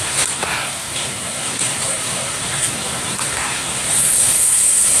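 Mouth sounds from eating sour green lime: a few sharp wet clicks and smacks at irregular intervals while chewing, then a high hiss lasting about a second near the end.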